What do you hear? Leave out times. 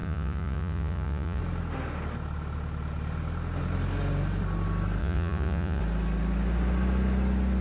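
John Deere 310G backhoe loader's four-cylinder diesel engine working under load, its pitch stepping up and down as the throttle changes.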